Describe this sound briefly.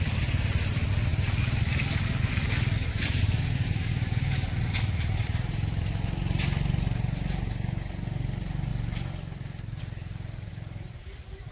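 Outdoor rural ambience.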